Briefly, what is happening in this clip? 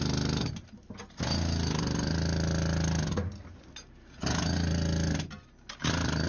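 Mucking machine loading broken ore into a mine skip bucket by bucket.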